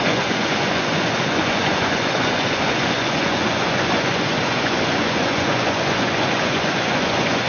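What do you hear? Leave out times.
Small woodland waterfall: stream water pouring over a low drop of logs and sticks and splashing into a pool, a steady rushing sound.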